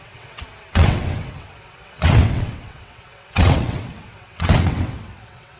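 Tank engine on a test stand coughing and backfiring as it tries to start for the first time: four loud, sudden bangs about a second and a quarter apart, each dying away quickly.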